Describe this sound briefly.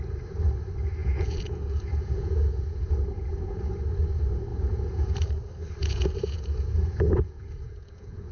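Wind buffeting the camera's microphone in a constant low rumble over rushing water as a Hobie Cat 16 catamaran sails at speed through chop. Sharp slaps of spray hit the camera several times.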